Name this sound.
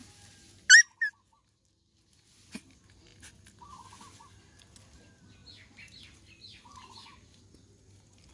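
animal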